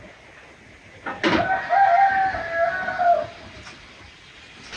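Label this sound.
rooster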